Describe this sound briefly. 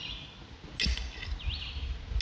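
Hand tools striking and breaking up ground while digging a trench.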